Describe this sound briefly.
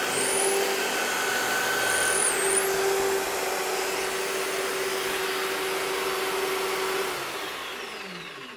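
Bosch benchtop drill press motor spinning up, running steadily while a 3 mm bit drills through a small plywood plate.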